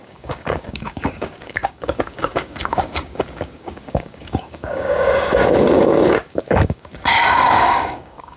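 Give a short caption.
Close-miked eating of noodles and kimchi.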